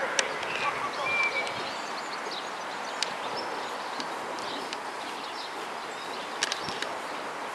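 Steady outdoor background noise with a few short bird chirps, one about a second in and more near the end, and scattered faint clicks.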